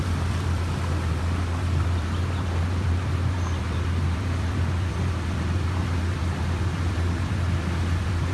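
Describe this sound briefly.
A small motorboat's engine running steadily while under way, a continuous low drone with water and wind noise over it.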